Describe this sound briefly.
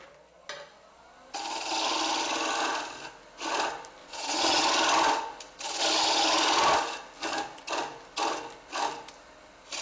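Bowl-turning tool (a bottom feeder) cutting the inside of a wooden bowl spinning on a lathe.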